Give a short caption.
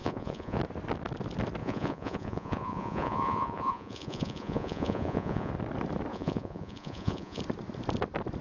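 Heavy wind buffeting the microphone over the rumble of longboard wheels rolling fast on rough asphalt during a steep downhill run.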